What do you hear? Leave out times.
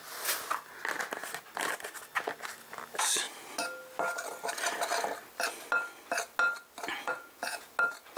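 A metal spoon stirring dry masa harina and salt in a glass mixing bowl.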